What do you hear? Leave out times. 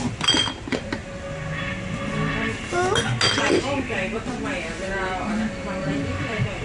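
Small glass drink bottles clinking against each other as they are taken out of and set back into a cardboard box: a string of sharp clinks.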